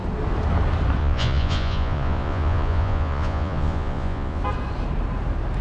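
Steady low rumble of road traffic from cars passing on a multi-lane city street, with a short car-horn toot about three quarters of the way through.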